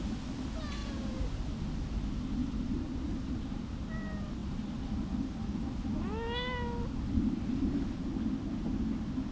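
A cat meowing three times: a short falling meow about a second in, a brief one around four seconds, and a longer rising meow a couple of seconds later, over a steady low rumble.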